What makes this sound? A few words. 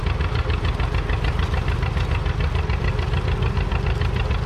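tractor engine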